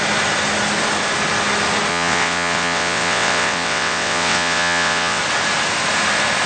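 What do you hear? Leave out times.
Claas Lexion 8800 combine harvester running as it harvests wheat and unloads grain through its auger beside a tractor: a steady, dense machine din with a high whine.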